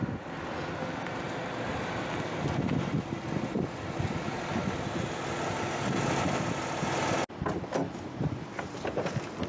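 A Pontiac Grand Prix sedan drives up and slows to a stop, its engine and tyres running steadily. Near the end come a few sharp clicks, the loudest sounds, as a car door is unlatched and opened.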